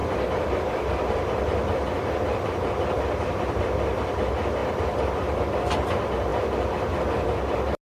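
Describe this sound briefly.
Diesel engine of a Harzkamel, the narrow-gauge diesel locomotive of the Harz narrow-gauge railways, running steadily as the locomotive rolls slowly along, heard from its cab: an even drone with a steady hum over a low rumble.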